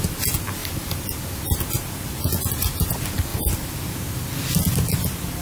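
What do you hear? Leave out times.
Computer keyboard typing: irregular keystroke clicks in short runs with brief pauses between them.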